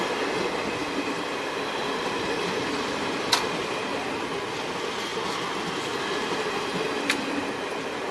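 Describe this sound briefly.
Indian Railways passenger train's coaches rolling past close by: a steady rumble of wheels on the rails with an occasional sharp click.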